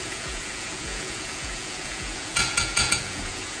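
Chorizo, onion and ginger frying in a hot pan, a steady sizzle. About two and a half seconds in comes a quick run of four sharp clicks.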